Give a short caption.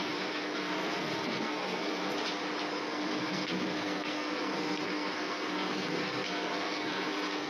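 Upright vacuum cleaner running steadily with a motor whine while its brushroll sucks up shredded paper. Frequent light ticks and crackles come from the paper pieces going up the nozzle.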